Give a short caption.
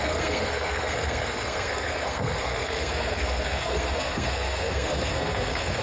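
Small rock waterfall splashing steadily into a pond.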